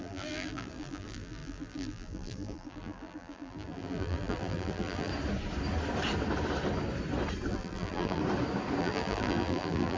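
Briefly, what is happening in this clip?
Perley Thomas streetcar running on the St. Charles line rails: a quieter stretch with a steady low hum.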